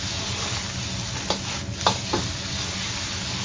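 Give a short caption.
Eggs sizzling in hot oil in a carbon-steel wok while a steel wok ladle stirs and scrapes them, clinking sharply against the pan over and over, over a steady low rumble.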